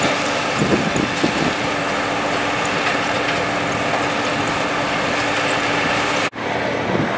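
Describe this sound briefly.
Oxbo Pixall corn harvester and the tractor pulling the cart running steadily at work, the machines picking corn and elevating ears into the cart.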